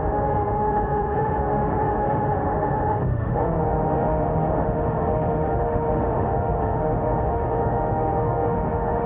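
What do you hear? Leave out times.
Sport motorcycle engine running at a steady cruising note with wind rush.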